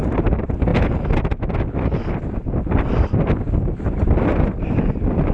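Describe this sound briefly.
Strong wind buffeting an action camera's microphone: a loud, gusting rumble that rises and falls throughout.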